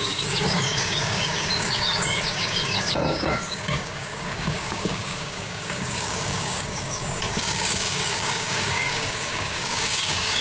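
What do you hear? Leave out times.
Curry masala sizzling in oil in an electric pressure cooker's inner pot, stirred with a wooden spoon, with short high squeaks now and then. A few sharp knocks against the pot.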